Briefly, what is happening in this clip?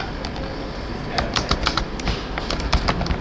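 Computer keyboard typing: a few scattered keystrokes.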